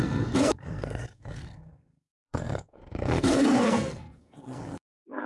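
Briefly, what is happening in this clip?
A tiger roaring: three long, loud roars one after another.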